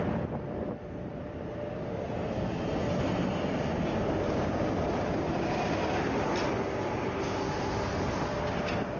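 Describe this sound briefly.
City street traffic with trolleybuses pulling past at close range.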